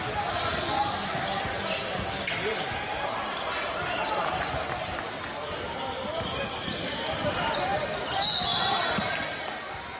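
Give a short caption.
Basketball being dribbled on a hardwood gym court, with short high squeaks from sneakers and a steady mix of players' and spectators' voices echoing in the hall.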